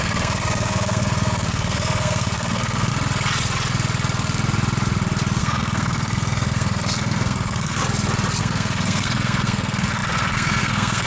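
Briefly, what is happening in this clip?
Ruris 731K two-wheel tractor's 7.5 hp single-cylinder petrol engine running steadily while pulling a trailer loaded with branches.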